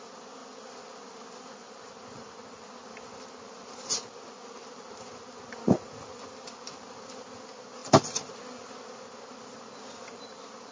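Carniolan honeybees buzzing around an opened hive, a steady, faint hum. Three short knocks sound about 4, 6 and 8 seconds in.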